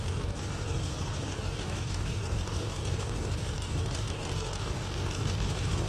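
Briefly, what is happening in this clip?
Biplane's piston engine and propeller running steadily.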